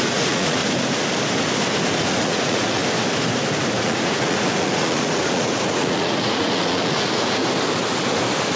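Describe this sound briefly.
Waterfall running: water pouring over rock ledges into a plunge pool, a steady rushing hiss with no change.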